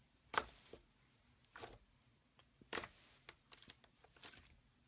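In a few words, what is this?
slime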